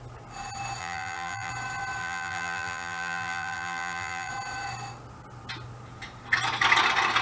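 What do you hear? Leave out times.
Sound-decoder horn of a model diesel locomotive.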